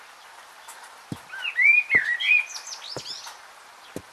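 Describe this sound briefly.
A songbird chirping in three short bursts of quick, varied notes with pauses between.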